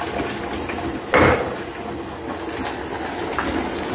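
One sharp clank of kitchenware against a cooking pot about a second in, with a short ring after it.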